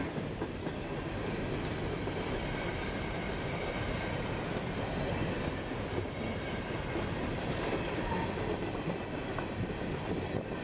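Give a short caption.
CSX empty coal hopper cars rolling steadily past: a continuous rumble and rattle, with the clickety-clack of wheels over rail joints and a faint, thin wheel squeal now and then.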